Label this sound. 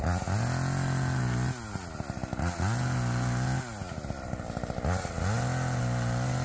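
chainsaw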